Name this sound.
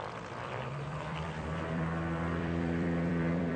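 airplane engine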